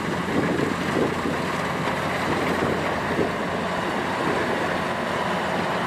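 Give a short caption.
Kubota DC105X tracked combine harvester working in a rice field: its diesel engine and threshing gear run with a steady whine.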